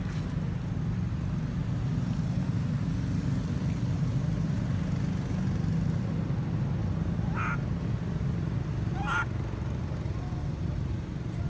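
Steady low outdoor rumble, like distant traffic. About seven and a half and nine and a half seconds in come two short, high-pitched squeaks.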